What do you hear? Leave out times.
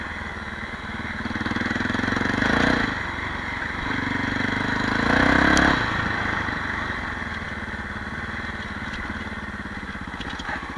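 Honda XL 600 R single-cylinder four-stroke motorcycle engine running on a rough dirt track.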